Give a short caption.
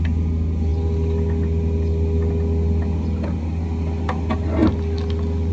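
Excavator's diesel engine running steadily at close range as its grading bucket sweeps soil past.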